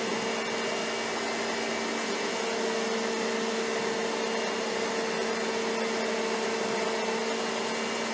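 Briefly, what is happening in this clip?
Electric stand mixer motor running steadily, a constant hum with a few held tones, as it beats a heavy cream and half-and-half ice cream base until it thickens.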